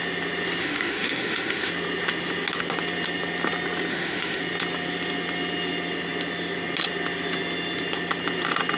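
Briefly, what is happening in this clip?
Scattered small clicks and taps of plastic parts as the grey housing pieces of a pool cleaner's swivel cable unit are handled and fitted together on a workbench.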